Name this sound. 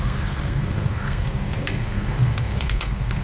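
frying food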